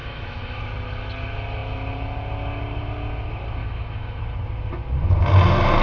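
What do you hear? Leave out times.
Turbocharged 2011 Mustang GT's 5.0 V8 idling roughly as it waits to stage.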